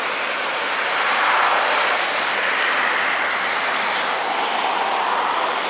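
Steady road traffic noise, swelling gently about a second in as a vehicle passes.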